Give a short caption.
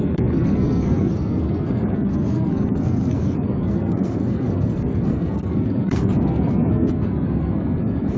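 Airbus A350-900 cabin noise in cruise: a steady, deep, even rush of engine and airflow noise, with a few light clicks.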